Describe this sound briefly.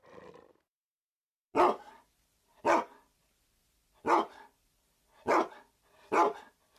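Angry dog barking.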